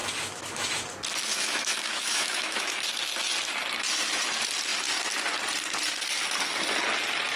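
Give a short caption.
Many small plastic Artec building blocks clattering as they are poured out and tumble onto a tabletop.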